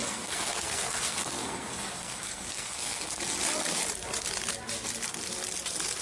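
Clear plastic pillow packs of cookies crinkling as they are handled, over the steady running noise of a cookie pillow-packing (flow-wrap) machine, with scattered light clicks.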